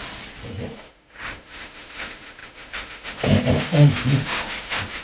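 Kong Zoom Groom rubber brush and hands scrubbing shampoo lather into a wet French bulldog's short coat: quick, repeated rubbing strokes. Irregular low sounds join in from about three and a half seconds in.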